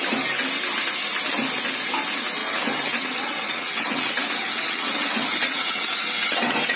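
Automatic socket packaging machine running on its conveyor line, heard as a steady hiss.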